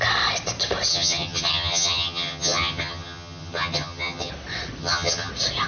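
A girl whispering softly in short, breathy phrases, with brief pauses between them.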